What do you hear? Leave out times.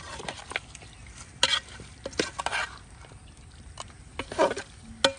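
A spatula scraping and knocking in a pan as beef roast is stirred together with fried shallots, over a sizzle of frying.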